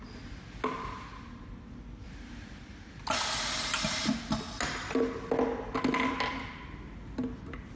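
Tabletop semi-automatic label-sticking machine running a cycle on a plastic bottle. A sharp click comes about half a second in, then a loud burst of hiss about three seconds in, typical of its air cylinder venting. A quick run of clacks and rattles follows as the plastic bottle and machine parts are handled.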